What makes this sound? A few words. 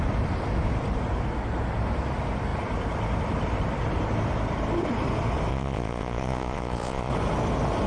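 dump truck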